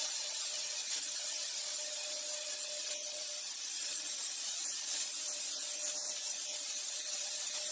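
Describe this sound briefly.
Double-spindle CNC router, both spindles cutting grooves into a wooden sheet at once. It makes a steady, high hiss of cutting, with a faint steady tone underneath.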